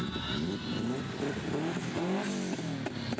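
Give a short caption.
Subaru Impreza flat-four engines revving as the cars pull away one after another, the pitch rising and dropping over and over with each blip of the throttle and gear change.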